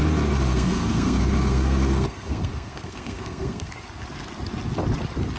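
Motor scooter engine running as it drives through floodwater on the road, with water splashing from the wheel. The engine sound cuts off abruptly a little over one and a half seconds in, leaving a quieter wash of water noise with small ticks.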